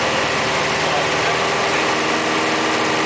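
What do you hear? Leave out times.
Piper Archer's four-cylinder Lycoming engine and propeller droning steadily in flight, heard inside the cabin over a constant rush of air noise.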